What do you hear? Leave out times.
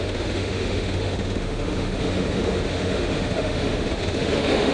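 Steady drone of a propeller jump plane heard from inside the cabin, with a loud rush of air.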